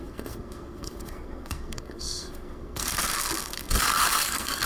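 Foil trading-card pack wrapper crinkling as it is handled, starting about three seconds in and lasting about two seconds, loudest about a second after it starts. A few light card-handling clicks come before it.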